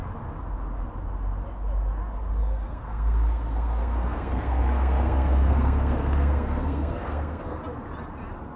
vianden, grand rue, night talk and traffic
In the night time. A group of Village inhabitants with children standing in front of their houses talking while some cars drive through the narrow road.
Vianden, Hauptstraße, Nachtgespräche und Verkehr
Zu später Stunde. Einige Einheimische stehen mit ihren Kindern vor ihren Häusern und unterhalten sich, während ein paar Autos auf der engen Straße fahren.
Vianden, grand rue, discussions nocturnes et trafic
La nuit. Un groupe d’habitants du village avec des enfants discutent devant leurs maisons ; des voitures passent sur la route étroite.
Project - Klangraum Our - topographic field recordings, sound objects and social ambiences
Vianden, Luxembourg, 8 August 2011, ~18:00